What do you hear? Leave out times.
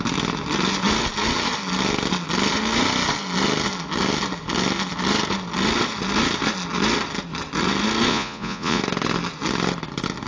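Ford GT40 Mk II's 7-litre V8 being started: a brief steady whirr of cranking.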